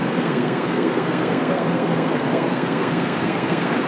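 Steady rushing hiss of water spray from a pressure washer, hosing down a dirt bike.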